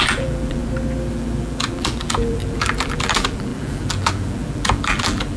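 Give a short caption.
Typing on a computer keyboard.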